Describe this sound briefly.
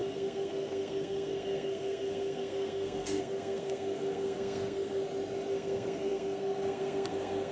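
Steady drone of a water pump's motor running, a constant hum.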